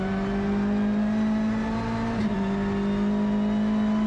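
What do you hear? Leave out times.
Hyundai i30 N TCR race car's turbocharged four-cylinder engine heard from inside the cockpit, running hard at high revs.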